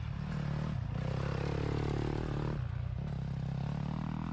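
Dirt bike engine revving as the bike rides past, its pitch rising and falling, with a brief drop in the engine note about three seconds in before it picks up again.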